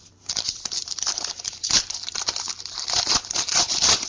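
Trading cards being handled by hand: a dense crinkling, rustling sound that starts about half a second in.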